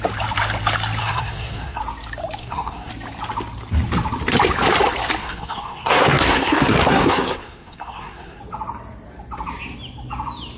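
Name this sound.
water splashing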